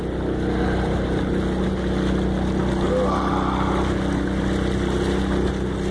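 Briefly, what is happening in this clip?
Small motorboat's engine running steadily at cruising speed, a constant even drone.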